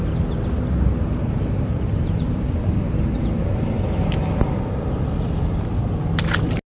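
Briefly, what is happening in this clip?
Steady low rumble of wind on the microphone.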